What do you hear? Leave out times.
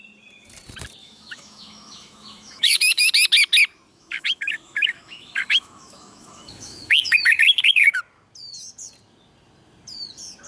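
Red-whiskered bulbul singing.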